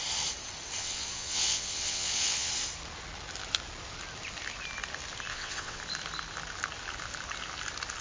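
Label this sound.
pouring liquid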